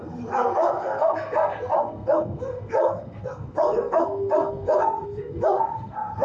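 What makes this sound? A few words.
dog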